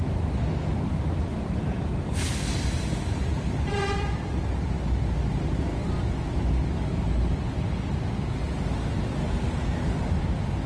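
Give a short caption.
Diesel coach engine idling with a steady low rumble.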